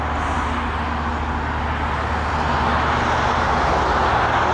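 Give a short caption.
Street traffic.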